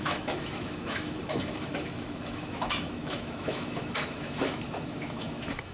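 Irregular light clicks and taps, roughly two a second, over a faint steady hum that stops near the end.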